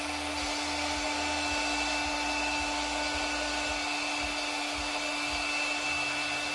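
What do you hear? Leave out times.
Handheld hot-air blower running steadily: a constant rush of air over a steady motor hum. This is the kind of tool used to push and marble wet resin and to pop its surface bubbles.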